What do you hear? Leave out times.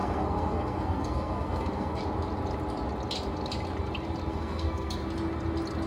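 Aquarium water running and bubbling steadily over a low hum, with small drips and pops scattered through.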